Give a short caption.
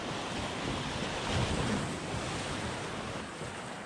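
River current rushing and splashing around the raft's pontoons, with wind buffeting the microphone.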